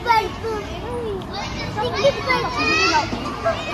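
Several children's high voices calling out over one another at play, getting louder and busier in the second half.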